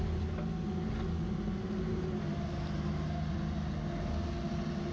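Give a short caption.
Cat 305.5E mini excavator's diesel engine running steadily at working speed under digging load, heard from the operator's seat, with a steady hydraulic whine that shifts slightly in pitch as the boom and bucket move. Faint knocks and scrapes come from the bucket digging in rocky soil.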